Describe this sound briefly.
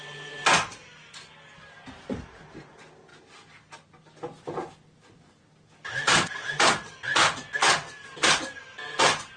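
Battery-powered DeWalt finish nailer firing nails into wood framing.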